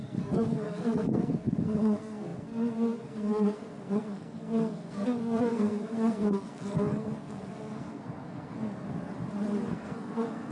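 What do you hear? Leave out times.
Honeybees buzzing close up at a top-bar hive entrance.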